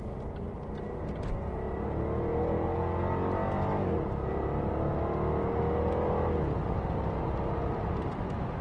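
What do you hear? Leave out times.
The Jaguar XKR's 5.0-litre supercharged V8, heard from inside the cabin while the car is driven.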